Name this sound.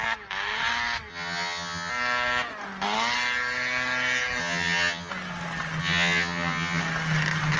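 snowmobile engine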